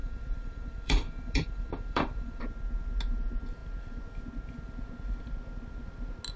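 Hand impact driver struck with a hammer: three sharp metal taps about half a second apart, the first loudest, then a few light clicks. The taps are jarring loose tight cover screws on a Mikuni watercraft carburetor.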